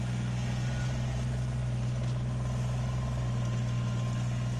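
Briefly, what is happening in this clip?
Diesel engine of a compact loader or tractor running steadily at work.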